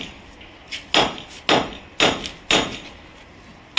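A hammer striking a steel chisel held against a brick wall, chipping at the brick. Sharp metallic blows, each with a short ringing decay, come about two a second, with one light tap and a pause before a last blow near the end.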